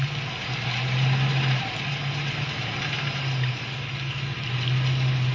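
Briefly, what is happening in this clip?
Jeep Wrangler engine running under load as it crawls through a muddy water crossing.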